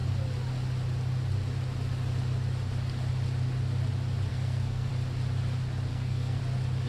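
Boat engine running with a steady low hum, with water rushing past the hull.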